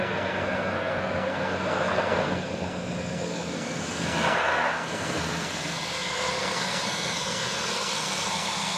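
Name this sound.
turboprop aircraft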